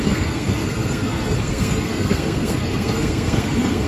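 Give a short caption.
Passenger train running on the rails, heard from aboard a third-class carriage.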